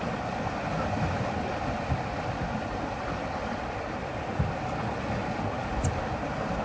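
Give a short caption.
Steady rush of wind and water under way on a sailboat.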